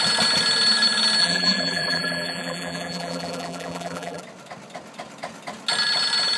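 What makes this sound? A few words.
telephone bell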